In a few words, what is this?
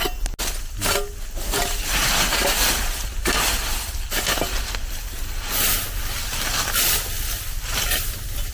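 knocking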